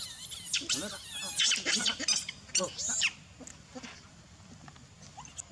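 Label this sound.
monkey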